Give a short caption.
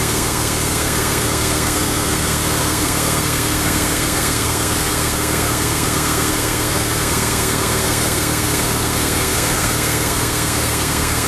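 Cessna 172's piston engine and propeller running steadily in cruise, heard from inside the cabin, with a steady hiss above the low hum.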